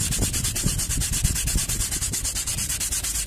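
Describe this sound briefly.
Sandpaper rubbed by hand in rapid short strokes over a patch of beige filler on a laptop lid, sanding it flush.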